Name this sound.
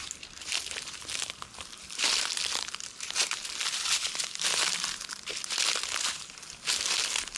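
footsteps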